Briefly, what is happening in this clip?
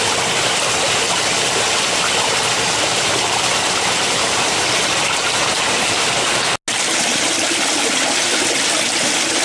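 Running water flowing steadily, like a stream, with a constant rushing hiss.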